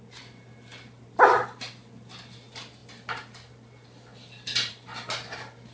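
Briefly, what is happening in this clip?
Blue-and-gold macaw calling close up.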